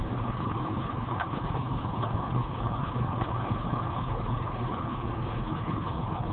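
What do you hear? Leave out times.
Steady in-cabin driving noise of an Acura TSX on a wet road: a constant low engine hum with tyre and road noise.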